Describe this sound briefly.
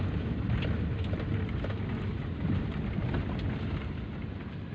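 Car cabin noise from a car driving slowly over a rough track.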